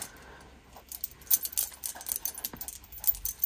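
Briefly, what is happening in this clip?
A stuffed leather traveler's notebook with a pen and small metal charms attached being handled.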